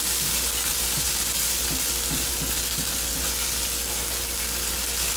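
Shredded cabbage and carrots sizzling steadily in hot olive oil in a stainless steel frying pan, stirred with a wooden spatula.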